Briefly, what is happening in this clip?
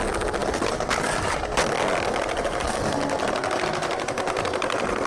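Skateboard wheels rolling over paving, a fast continuous clatter, with a few sharp knocks of the board.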